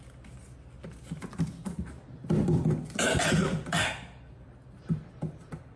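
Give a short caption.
A baby monkey's hands slapping and scrabbling on a box as it grabs across and climbs up: a couple of sharp taps.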